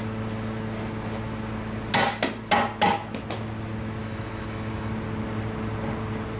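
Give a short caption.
Soft-blow hammer tapping the rear wheel assembly into place in a motorcycle swingarm: three runs of quick, sharp taps, gently rather than forced. A steady low hum runs underneath.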